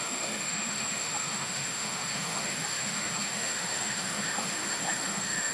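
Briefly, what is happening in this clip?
Steady outdoor background.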